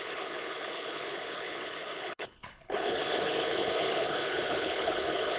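Electric blender's dry grinding jar running steadily, milling fenugreek and garden cress seeds into a fine powder. The motor cuts off about two and a half seconds in and starts again half a second later.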